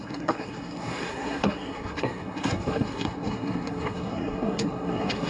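Scattered sharp clicks and taps as plastic parts of an EVAP vent valve and its electrical connector are worked into place by hand, over a steady background hiss.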